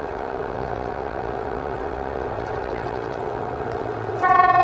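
An ST43 diesel-electric locomotive runs with a steady low engine rumble as it approaches. About four seconds in, its horn sounds loudly, one steady note held to the end.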